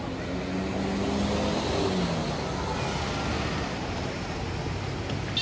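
A large tour bus drives past with engine and road noise. A steady engine tone falls in pitch about one and a half seconds in as it goes by, and there is a brief sharp click near the end.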